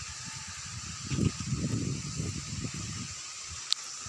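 Wind buffeting the phone's microphone in uneven gusts, with a sharp click just before the end.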